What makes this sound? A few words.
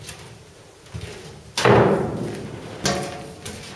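thud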